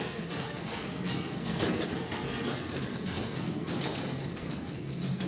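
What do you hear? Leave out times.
Horizontal flow-wrapping machine running: steady motor hum under rapid clattering ticks from its conveyor and wrapping mechanism.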